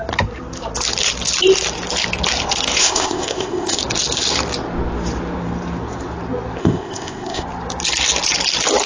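Foil wrapper of an Upper Deck Series 1 hockey card pack being torn open and crinkled by hand, in a long bout about half a second in and a shorter, louder one near the end.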